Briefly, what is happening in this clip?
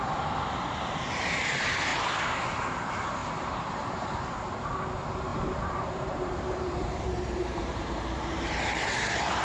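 Expressway traffic driving past close by: over a steady roar of traffic, about six cars and trucks go by one after another, each swelling up in a rush of tyre and wind noise and fading away.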